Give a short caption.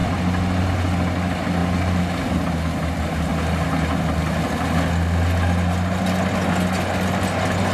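Rice combine harvester working in the field: its diesel engine runs steadily under load, with the rattle and whirr of the cutting and threshing machinery over it. The engine drone dips briefly a few times but never stops.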